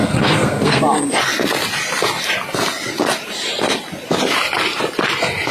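Footsteps on loose earth and stones as someone walks steadily along a landslide track, a step roughly every half second to a second, with people talking.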